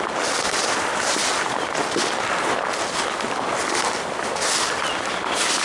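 Footsteps of a person walking over rough outdoor ground at a steady pace, about one step every second or a little less.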